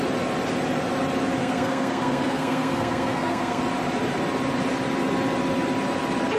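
Doosan Puma 700XLM CNC lathe running with a steady mechanical hum carrying a couple of faint steady tones. Near the end comes a short, louder burst of machine noise lasting under a second.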